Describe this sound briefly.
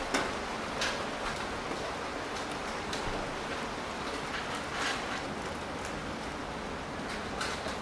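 Steady rain falling, an even hiss, with about a dozen sharp taps of single drops landing close by scattered through it.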